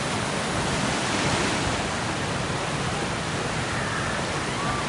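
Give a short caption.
Rushing water of a fast, swollen whitewater river running over rapids, a steady unbroken rush.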